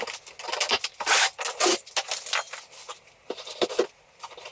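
Packing tape on a cardboard box being slit with a small blade: a string of short scraping rips, the loudest about two seconds in.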